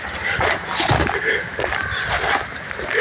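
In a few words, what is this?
footsteps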